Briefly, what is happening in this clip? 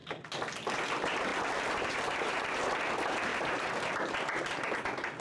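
Audience applauding.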